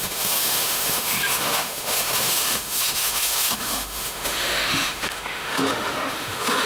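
Irregular scraping and crunching in snow, in short bursts, as a child on a red plastic snow saucer slides to a stop and tumbles off it. There is a sharp knock about five and a half seconds in.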